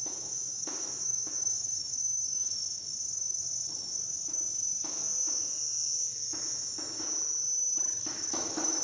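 Chalk scratching and tapping on a chalkboard in short, irregular strokes as a line of script is written. Under it runs a steady, high-pitched insect drone.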